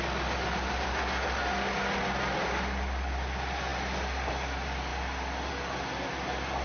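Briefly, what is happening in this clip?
KiHa 100 diesel railcar's engine running under power as the train pulls out and passes.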